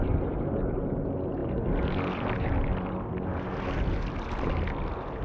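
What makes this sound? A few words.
ambient drone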